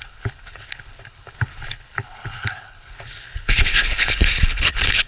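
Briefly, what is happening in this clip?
Snowmobile moving slowly over bare rock and snow.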